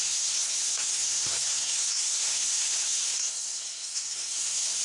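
Chopped onions sizzling in hot tempering oil in a kadai, stirred with a metal spoon that scrapes and ticks against the pan a few times.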